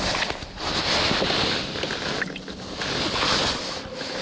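Oars pulling through water from an inflatable rowing boat, with two swells of swishing water about two seconds apart, under wind on the microphone.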